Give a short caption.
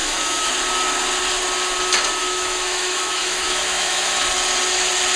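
iRobot Roomba robot vacuum running: a steady whirr of its vacuum motor and brushes with a constant high whine, and a few short knocks along the way.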